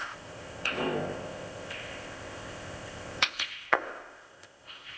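Snooker cue striking the cue ball about three and a half seconds in, followed quickly by sharp clicks of ball hitting ball, three clicks in all within half a second, over the faint hush of the arena.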